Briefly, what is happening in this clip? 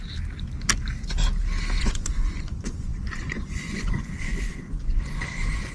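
A person biting into and chewing a mouthful of a sauce-laden double-patty bacon burger, with irregular small wet clicks and smacks.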